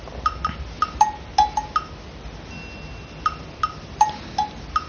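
A hand patting a cat's back: short hollow taps with a brief ringing note, about eleven of them in quick little runs with a pause in the middle. The taps sound solid and 'packed', the sign of a well-fleshed cat.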